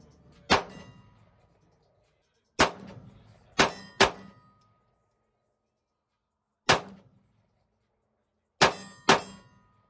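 Eight pistol shots fired from a holster draw, in uneven groups: a single shot, then three close together, a single, and three more. Each is a sharp crack with a short ringing tail.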